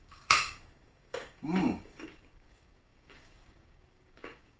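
Mouth noises of eating raw vegetables: a sharp crisp bite just under half a second in, then a few softer crunches, with a short hummed voice sound around one and a half seconds in.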